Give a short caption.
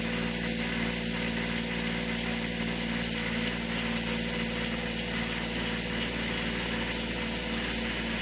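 Kubota tractor's diesel engine running steadily, close by.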